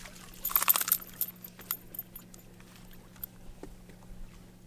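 A hooked largemouth bass is landed, with a brief burst of splashing and rattling about a second in, then a few light clicks. Under it are a steady low hum and wind buffeting the microphone.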